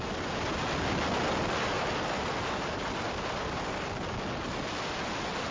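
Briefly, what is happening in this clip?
Weight-shift microlight trike in flight.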